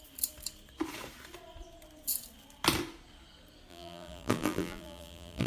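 Scattered light clicks and knocks of kitchen utensils against a metal pot, the loudest about two and a half seconds in, with faint voices in the background.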